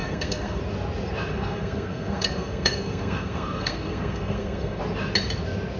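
A metal knife and fork clinking and scraping against a ceramic plate, with a handful of sharp clinks, the clearest about two and a half seconds in, over a steady low room hum.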